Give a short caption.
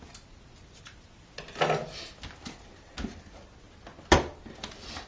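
A cardboard camcorder box being handled and opened: the inner box slid out of its printed sleeve and set down, with rustles and scrapes of card and several sharp knocks of the box against the surface.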